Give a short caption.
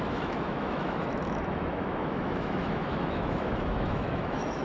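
Steady outdoor background noise, an even hiss and low rumble with no distinct events.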